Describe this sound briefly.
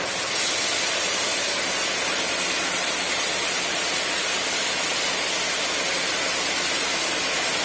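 Band sawmill running steadily while its blade saws lengthwise through a teak log.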